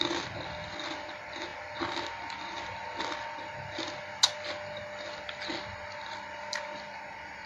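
Close-miked chewing of a mouthful of vegetables: soft, moist crunching at about three chews a second, with one sharp click about halfway through. A faint steady hum sits underneath.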